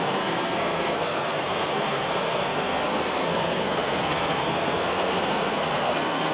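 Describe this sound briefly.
Steady, even rushing noise with no other distinct sounds.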